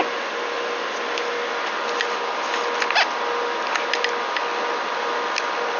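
Steady hiss with a faint steady tone underneath, the audio of a CB receiver under test on the bench, broken by scattered light clicks and taps from handling the test gear: a double click under half a second in, a cluster around the middle and one more near the end.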